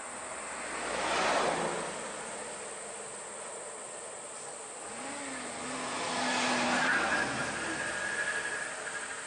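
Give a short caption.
Insects keep up a steady high-pitched drone while vehicles drive past on the road.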